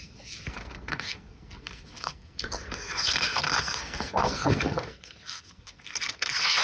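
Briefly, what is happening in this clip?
Pages of a picture book being turned and pressed flat by hand: faint paper rustling and sliding in a few spells, with scattered light taps.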